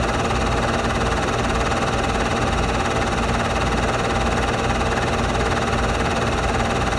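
Steady mechanical hum and hiss of a Super 8 film projector running, unchanging throughout, with a few fixed tones in the hum.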